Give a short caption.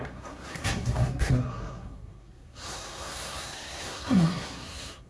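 Knife blade slicing wallpaper along a straightedge held against the ceiling: faint, irregular scraping strokes with paper and handling rustle.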